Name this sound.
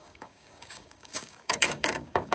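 handling noise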